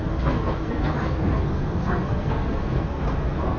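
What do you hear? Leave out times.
Hakone Tozan Railway electric train running, a steady rumble from inside the carriage with a drawn-out tone that sinks slowly in pitch.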